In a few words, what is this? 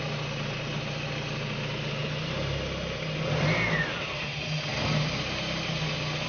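car engine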